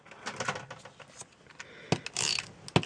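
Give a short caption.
Scattered light taps and clicks from a wood-mounted rubber stamp being inked and pressed onto cardstock.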